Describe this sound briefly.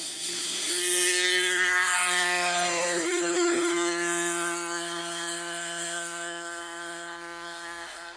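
Radio-controlled model tug plane's motor and propeller running at high power while towing a model glider aloft, a steady multi-toned drone.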